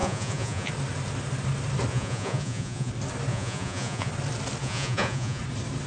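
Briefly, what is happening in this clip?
Kitchen knife cutting through a kimbap roll and knocking on the cutting board a few times, over a steady sizzling hiss and low hum.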